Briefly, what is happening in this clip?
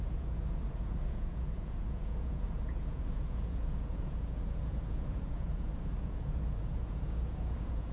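Scania S450 truck driving at steady cruising speed: the even drone of its 13-litre six-cylinder diesel together with tyre and road noise.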